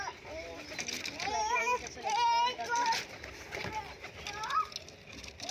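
High-pitched children's voices calling and chattering in short bursts, the loudest call about two and a half seconds in.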